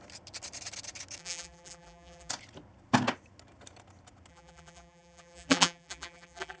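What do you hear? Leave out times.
Socket ratchet clicking rapidly as the exhaust head pipe's flange nuts are backed off.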